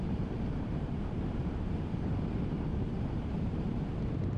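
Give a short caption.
Wind rushing over the microphone and road noise while riding a Honda Giorno 160 scooter at speed, with the single-cylinder engine's drone underneath.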